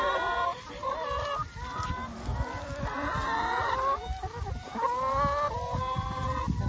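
Brown free-range laying hens clucking and calling, several voices overlapping, over a low rumble.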